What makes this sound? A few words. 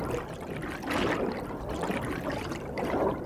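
water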